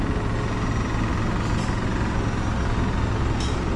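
Steady low mechanical hum and rumble, with a few faint clicks in the second half.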